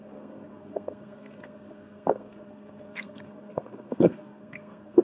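Beer being gulped down from glasses: a handful of soft swallowing sounds spaced about a second apart, over a faint steady hum.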